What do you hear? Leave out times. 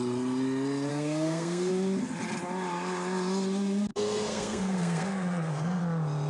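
Rally car engines driven hard on a tarmac stage, four separate passes joined by sudden cuts. Each car revs up through the gears, its pitch dropping on lifts and downshifts into the bends and rising again as it accelerates away.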